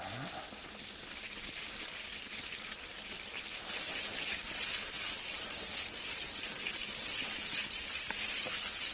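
Mountain bike tyres rolling through mud, puddles and wet leaves on a forest trail: a steady hiss of tyre noise with many small crackles and splatters.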